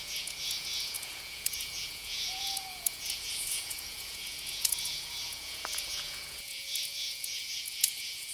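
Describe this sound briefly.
Night-time woodland ambience: a steady chorus of crickets and other insects chirping in pulses, with a few short falling owl hoots. Occasional sharp crackles come from a small campfire.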